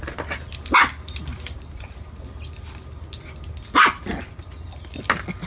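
Small dog barking sharply in single barks, two loud ones about a second in and about four seconds in and a softer one near the end, warning a larger dog off its bowl.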